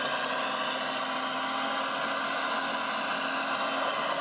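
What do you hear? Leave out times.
Model hydraulic excavator's electric pump and motors whining steadily, the pitch sliding up and down as the boom and log grapple move.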